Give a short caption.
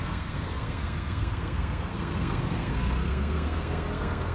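City street traffic.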